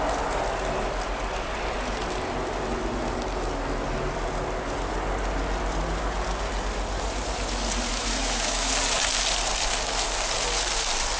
Vytauto pr., Kaunas, Lithuania - Dry leaves rustling along pavement
Traffic, pedestrian footsteps, wind moving dry leaves along the pavement. Recorded with ZOOM H5.
Kauno miesto savivaldybė, Kauno apskritis, Lietuva